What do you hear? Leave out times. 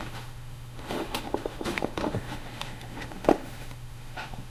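Plastic food-storage container lids being pressed shut and the containers handled on a wooden table: scattered light clicks and knocks.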